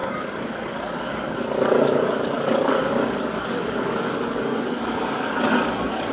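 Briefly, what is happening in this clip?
Helicopter flying overhead.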